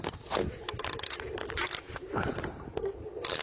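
Fishing reel's clicker ticking in short irregular spurts as a hooked shark pulls line off, among knocks and scrapes of gear being handled on a plastic kayak.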